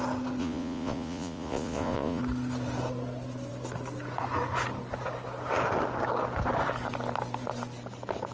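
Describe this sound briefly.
Blocks of baking soda crumbled and squeezed between gloved hands.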